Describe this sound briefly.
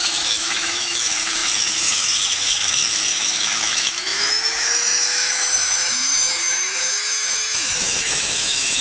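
Electric angle grinder grinding at the foot of a steel railing post, with harsh grinding noise throughout.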